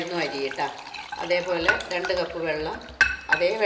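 A woman talking over kitchen handling sounds as water is poured from a bowl into a glass mixing bowl, with a sharp knock of dish against glass about three seconds in.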